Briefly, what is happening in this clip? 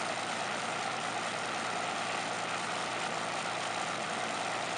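Rolls-Royce Merlin V12 aero engine running steadily on a test stand, propeller turning, its exhaust coming straight out of short open stacks. The sound is loud and dense, with no change in pace.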